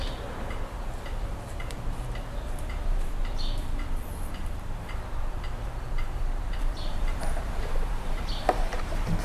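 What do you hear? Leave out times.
A compression tester's hose and screw-in adapter being handled and threaded into an empty spark-plug hole: scattered light clicks and knocks of metal fittings.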